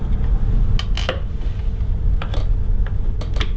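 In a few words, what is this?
sewing machine plate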